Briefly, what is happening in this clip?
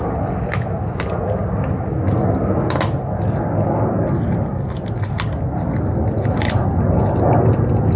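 A Blue Bay Shepherd chewing a raw turkey leg: continuous wet gnawing.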